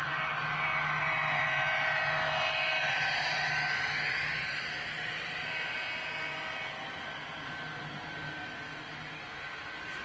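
Model diesel locomotive with a DCC sound decoder running past, its small speaker playing a diesel engine sound over the rolling of its train on the track. It is loudest about two and a half to three and a half seconds in, as the locomotive passes close, then fades as the well cars follow.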